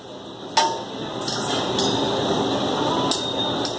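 Hibachi chef's metal spatula clinking on the steel teppanyaki griddle: one sharp strike about a second in, then a few lighter clinks.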